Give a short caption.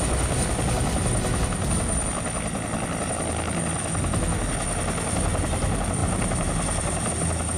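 Huey-type military helicopter hovering low with a load line slung beneath it: the steady beat of the rotor under a constant high turbine whine.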